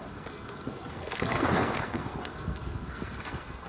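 Lake water sloshing and splashing as a pedal-drive fishing kayak is rolled over and capsized by a swimmer, with one louder rushing splash about one and a half seconds in. Wind on the microphone runs under it.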